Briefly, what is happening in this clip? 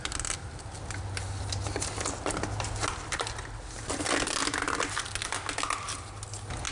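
An old truck wiring harness being worked loose and pulled by hand: irregular clicks, cracks and crackling from the plastic loom and connectors, with a few louder rustling bursts.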